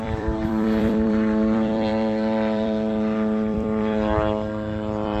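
Extreme Flight Laser RC aerobatic plane in flight, its motor and propeller giving a steady droning tone that drops in pitch near the end.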